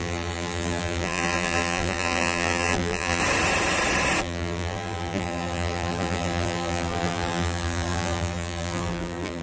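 Industrial overlock sewing machine running in three short, loud bursts between about one and four seconds in, each with a hissing rush of air. A steady hum and hiss of workshop machinery runs underneath.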